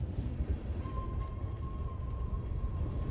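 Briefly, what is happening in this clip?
Freight cars of a Norfolk Southern train rolling directly over a microphone set between the rails: a loud, continuous low rumble with repeated clacks of steel wheels on the rail.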